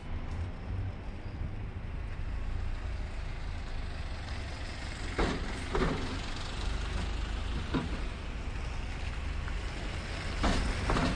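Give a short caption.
Double-decker buses running and pulling away, a steady engine rumble broken by several short air-brake hisses.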